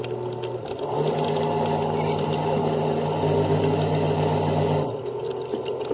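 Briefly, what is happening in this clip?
A sailing yacht's small inboard diesel engine running while the boat manoeuvres out of a marina berth, its note changing in steps at a few points.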